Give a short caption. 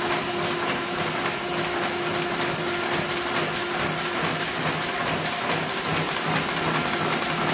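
Shoei K56 buckle-and-knife paper folding machine running.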